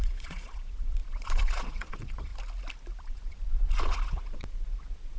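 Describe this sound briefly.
Water sloshing and splashing around a fishing kayak at sea.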